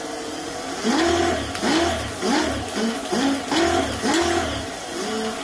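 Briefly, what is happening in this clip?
Small geared e-bike hub motor whining steadily.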